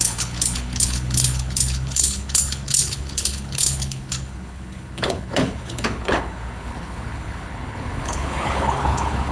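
Ratchet wrench clicking as it is swung back and forth, unscrewing a spark plug from the engine, about three clicks a second. The clicking stops about four seconds in, followed by a few brief scraping sounds.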